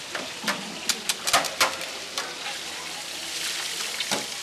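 Metal grill tongs clacking against a metal tray and grill rack: a quick run of sharp clicks in the first two seconds and one more near the end, over a steady sizzling hiss from the charcoal grill.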